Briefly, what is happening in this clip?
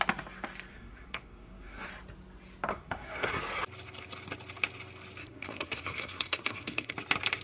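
Scattered rustles and light knocks of food packets and a bowl being handled.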